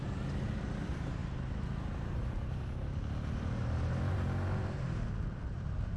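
Motorcycle engine running steadily while riding, with road and wind noise.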